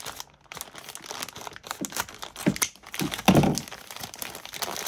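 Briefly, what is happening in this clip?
Plastic packaging crinkling and rustling as hands pull open a bubble mailer and work at a clear plastic bag.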